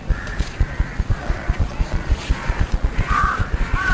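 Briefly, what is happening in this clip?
Crows cawing repeatedly in short groups over a low rumbling background.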